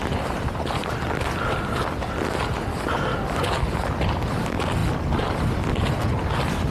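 Footsteps of a person walking at a steady pace along a woodland trail, about two steps a second.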